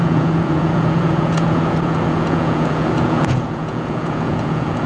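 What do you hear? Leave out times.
VW Mk4 GTI's 1.8T turbocharged four-cylinder heard from inside the cabin, accelerating hard through the gears.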